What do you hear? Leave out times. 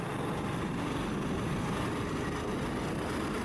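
Steady engine and road noise of a moving vehicle.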